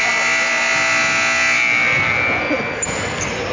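Gym scoreboard buzzer sounding one steady tone for about two seconds as the scoreboard clock reaches zero. A short high squeak follows about two and a half seconds in.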